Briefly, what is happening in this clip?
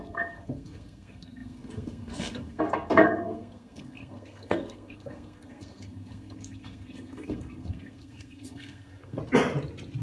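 Oil-and-water run-off from a traditional screw olive press dripping and trickling into a stone basin, over a faint low hum. A few louder knocks stand out.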